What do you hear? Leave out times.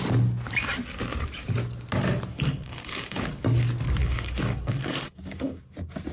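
Hands squeezing, stretching and pulling apart slime: close, sticky crackling and tearing sounds in dense runs, with short lulls between handfuls.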